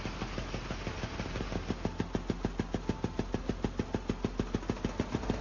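Motor-driven wing-flapping mechanisms of robotic bird drones running on test stands: a fast, even mechanical ticking, about eight ticks a second, over a steady hum. The ticking grows louder about one and a half seconds in.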